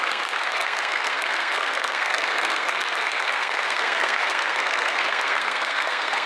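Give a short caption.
A church congregation applauding steadily and without a break: the people's assent to the bishop's choice of the candidates for the priesthood.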